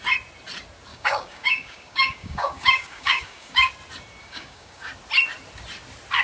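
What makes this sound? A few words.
dog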